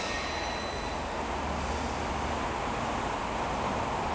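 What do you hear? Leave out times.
Zayer KF3000 CNC bed mill running with its table traversing along the bed: a loud, steady mechanical running noise.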